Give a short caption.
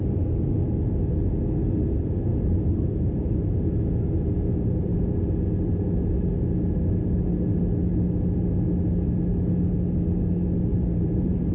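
Steady cabin rumble of an Airbus A321-211 in descent, heard from a window seat over the wing: engine and airflow noise.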